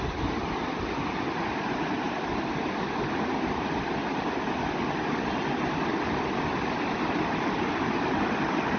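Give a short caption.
Overflow water spilling over a dam and rushing over rock ledges in a shallow stream below it.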